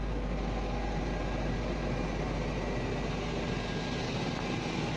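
A steady mechanical drone with an even hiss.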